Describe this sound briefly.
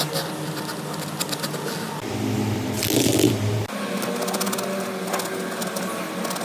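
Graphite pencil scratching on textured drawing paper in rapid short strokes.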